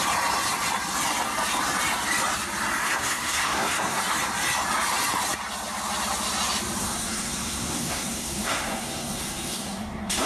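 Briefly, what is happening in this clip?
CNC plasma cutter's torch cutting steel plate: a loud, steady hissing rush from the plasma arc.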